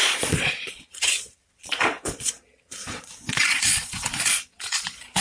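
Pages of a thick paperback textbook being flipped and handled: irregular paper rustles and crinkles, with a few sharper, louder page snaps in the second half.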